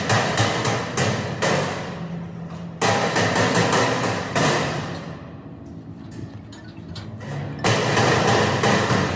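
Hammer blows on the sheet metal of a fabricated truck fuel tank, each strike ringing briefly. They come in three runs of about three blows a second, with short pauses between.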